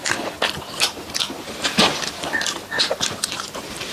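Close-miked chewing of soft cream-filled donuts by two people: irregular mouth clicks and smacks, several a second.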